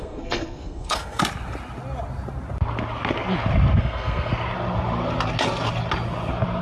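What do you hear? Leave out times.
Stunt scooter wheels rolling on concrete, with several sharp clacks as the deck and wheels hit the ground on trick landings.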